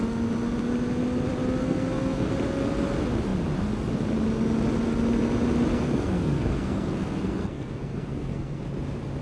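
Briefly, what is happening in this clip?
Kawasaki Ninja 1000's inline-four engine pulling away and accelerating.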